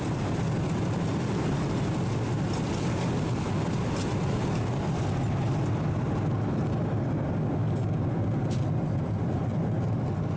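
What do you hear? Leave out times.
Steady low cabin noise inside a Boeing 777-300ER at cruise.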